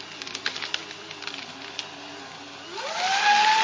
This is the sound of a paper shredder dealing with varying amounts of paper until one too many sheets are added.